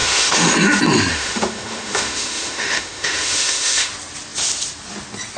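Acoustic guitar being handled and settled on a lap: a loud knock and rustle of the body brushing against clothing and bedding about half a second in, then its open strings ringing faintly.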